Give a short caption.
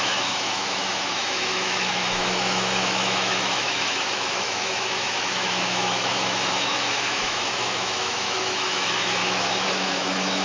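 Kenmore upright vacuum cleaner running as it is pushed back and forth over carpet, its motor hum swelling and easing with each stroke.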